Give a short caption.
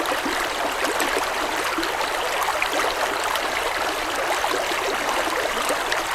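Mountain stream of snowmelt water flowing over its bed: a steady rush of running water with fine splashing ticks, and no deep rumble.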